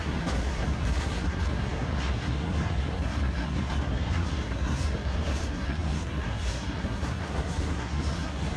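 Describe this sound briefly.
Freight train rolling past behind a VL10K electric locomotive: a steady rumble of the wagons' wheels on the rails.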